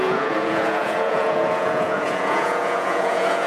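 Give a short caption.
MotoGP race bikes running on a wet circuit, several engine notes overlapping and slowly rising and falling in pitch as they pass.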